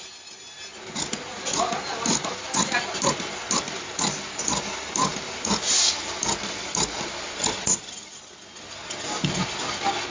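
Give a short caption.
Large tailor's shears cutting through shirt fabric.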